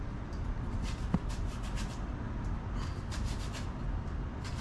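Food preparation at a kitchen counter: clusters of small clicks and scrapes from utensils and dishes being handled, with one sharper tick about a second in, over a steady low rumble.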